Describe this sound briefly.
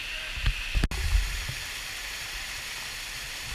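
Waterfall pouring into a pool close by: a steady rushing hiss.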